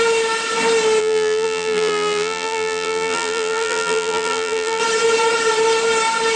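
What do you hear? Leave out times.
Electric sander with a round 320-grit disc running steadily with a high whine while sanding bare aluminum sheet wetted with diesel.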